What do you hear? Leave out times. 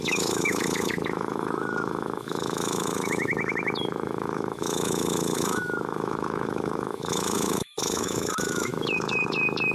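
Long-haired grey cat purring steadily, the purr rising and easing with each breath. A few short bird chirps and trills are heard over it.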